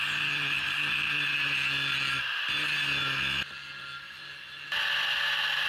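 Angle grinder with a grinding disc grinding down the weld bead on a welded steel pipe T-joint: a steady high grinding whine over the motor's hum. It drops away for about a second past the middle, then picks up again.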